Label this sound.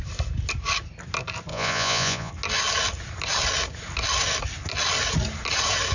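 rasping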